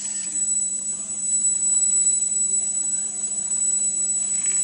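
Steady electrical hum with a constant high-pitched whine above it.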